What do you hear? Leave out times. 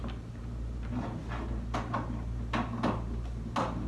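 Scattered light clicks and knocks of an HDMI cable being handled and plugged into the back of a flat-screen TV, over a faint steady low hum.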